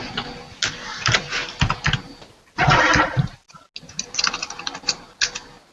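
Typing on a computer keyboard: irregular keystrokes in short runs, with a brief rustling noise about three seconds in.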